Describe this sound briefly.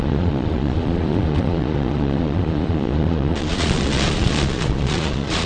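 Category 4 Hurricane Ian's wind near the northern eyewall, a steady heavy low rumble.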